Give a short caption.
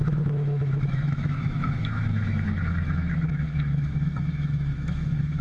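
Motorcycle engine running while riding, heard close from the handlebars.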